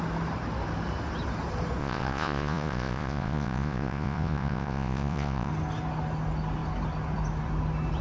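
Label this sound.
traffic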